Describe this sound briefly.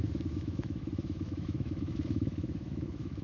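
Single-cylinder trail bike engine, a Yamaha XTZ125, running under way on a muddy dirt trail, its pitch rising and falling with the throttle.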